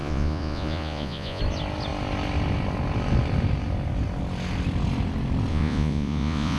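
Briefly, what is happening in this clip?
Wind buffeting the microphone with a heavy low rumble.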